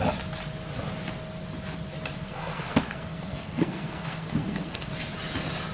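Steady room hum with soft rustling of gi fabric and bodies shifting on a grappling mat, as two jiu-jitsu players change position; a few short soft thumps come around the middle.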